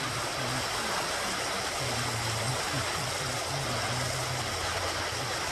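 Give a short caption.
Creek water flowing over rocks, a steady rushing hiss. A faint low hum comes and goes underneath.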